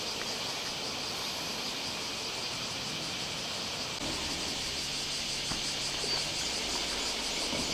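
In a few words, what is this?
insects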